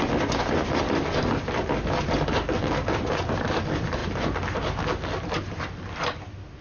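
A banner rustling and crinkling as it is rolled up tightly around a barrier cross rail by hand, with many small scrapes and clicks. A sharper click comes near the end.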